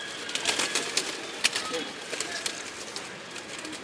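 Madrasi high-flyer pigeons in a loft cooing, with a quick run of sharp clicks and rustles in the first second or so as birds move and flap and one is handled.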